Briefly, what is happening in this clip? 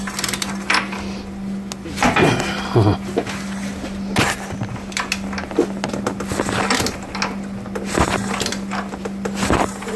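Irregular metallic clicks and clinks of a wrench on the crankshaft bolt as a Dodge 318 V8 is turned over by hand, moving its new double-roller timing chain and sprockets to check how tight the chain runs. A steady low hum sits underneath.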